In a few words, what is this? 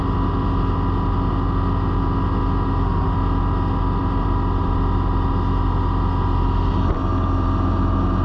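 tractor engine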